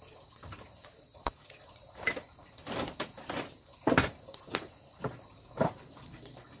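Steady high-pitched insect drone with scattered, irregular clicks and knocks, a cluster of louder ones about three and a half seconds in.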